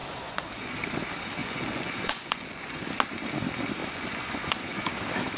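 Wood fire of charred logs over glowing embers crackling: a handful of sharp, separate pops over a quiet background, the loudest about two seconds in.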